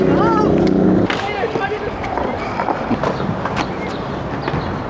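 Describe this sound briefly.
Stunt scooter wheels rolling on smooth concrete, with repeated sharp clacks of the deck and wheels hitting the ground, in several short pieces broken by sudden cuts.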